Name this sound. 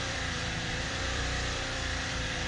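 car engine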